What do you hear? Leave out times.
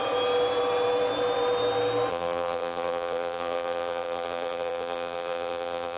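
1.5 kW water-cooled CNC spindle driven by a Huanyang inverter on 110 V, spinning up from rest on its first run.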